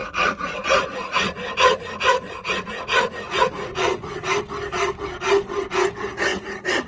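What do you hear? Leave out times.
Hand file rasping along a curly padauk wood axe handle in quick, repeated back-and-forth strokes.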